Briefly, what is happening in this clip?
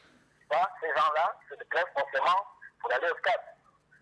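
A caller's voice over a telephone line, thin and narrow-sounding, speaking in phrases separated by short pauses.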